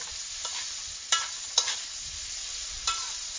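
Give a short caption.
Food frying in oil in a wok, a steady sizzle, while a metal spoon stirs it, scraping and clinking against the pan at irregular moments, some clinks leaving a short metallic ring.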